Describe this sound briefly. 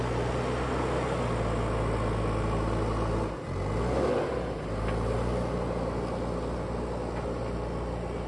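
JCB backhoe loader's diesel engine working under load as it pushes dirt with the front bucket, its revs dipping briefly a few times and picking up again. It grows louder as the machine comes closer.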